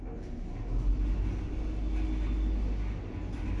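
Evans passenger lift car travelling down between floors: a steady low rumble with a faint hum over it, fading near the end as the car nears the ground floor.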